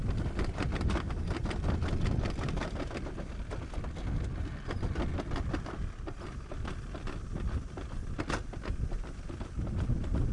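Summer toboggan sled running down a stainless-steel trough: a steady low rumble with frequent rattling clicks, easing off somewhat in the middle and picking up again near the end.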